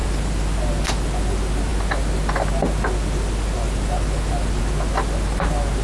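Plastic Lego bricks clicking and tapping as they are handled and pressed onto the model: a few scattered sharp clicks, the two loudest about two and a half seconds in and near the end, over a faint low steady hum.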